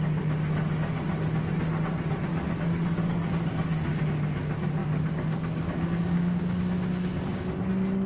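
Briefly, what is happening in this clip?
Steam-engine-driven sawmill running.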